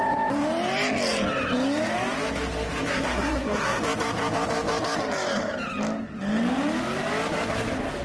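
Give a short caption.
Cars doing donuts: engines revving up and down over and over, with tires squealing and screeching as they spin on the pavement.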